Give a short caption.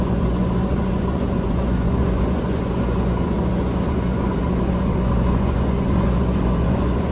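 JCB backhoe loader's diesel engine running steadily and close by as the backhoe arm digs, a constant low drone with no change in pace.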